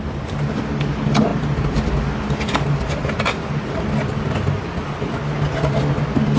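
Cardboard packaging being opened by hand, with the flap pulled open and the inner box slid out. There are a few light knocks and scrapes of cardboard, the sharpest about one and a half seconds in, over a faint low hum.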